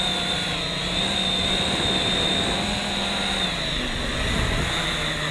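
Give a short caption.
FPV quadcopter's brushless motors and propellers whining, heard through the onboard action camera's microphone.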